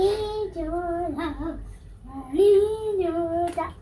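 A young girl singing a short tune in two held phrases, each about a second and a half long, with a brief break between them.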